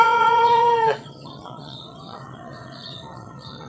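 The long, held final note of a rooster's crow, which cuts off abruptly about a second in. Afterwards, faint chirping of small birds repeats in the background.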